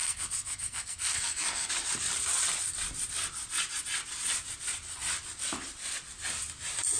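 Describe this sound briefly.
A cloth is rubbed hard over a laminate sheet to press it onto glued chipboard and bond it, in a long run of quick scraping strokes.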